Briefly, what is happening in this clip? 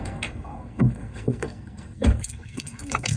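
Camper van's fuel filler flap opened and the plastic diesel filler cap worked loose and pulled off: a series of plastic clicks, knocks and rattles.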